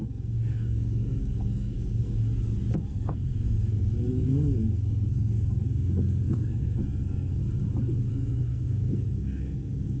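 A motor running steadily, giving a loud low rumble with a hum, joined by a few sharp clicks.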